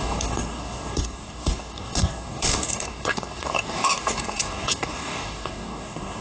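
A series of sharp knocks and clinks, some with a brief ringing tone: about every half second at first, then irregular, dying out about five and a half seconds in.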